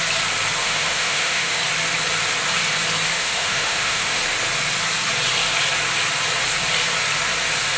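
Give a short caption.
Tap water gushing hard into a brim-full tiled bathroom tub, an even, steady rush as the tub overflows.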